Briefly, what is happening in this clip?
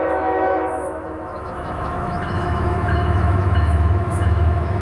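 CSX freight train's diesel locomotive horn sounding long, long, short, long, the grade-crossing signal, over the heavy rumble of the diesel engines. After the last blast the loaded cars roll past with a steady rumble and clicking of wheels over the rail joints.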